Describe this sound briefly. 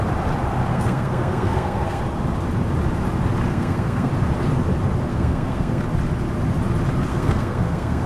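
Inside a 2010 NABI 40-SFW transit bus moving at highway speed: the steady drone of its Cummins ISL9 diesel engine and drivetrain mixed with road and tyre noise.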